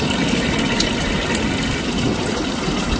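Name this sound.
boat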